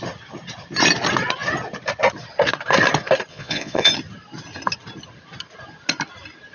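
Loose metal bars clinking and clanking against each other as they are pulled from a forge pit and set down on the ground. A run of light metallic clinks, thickest between about one and four and a half seconds in, then a single sharp clink about six seconds in.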